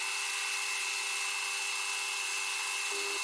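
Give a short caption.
Metal lathe running, turning a steel axle shaft between centers while the tool takes a cut.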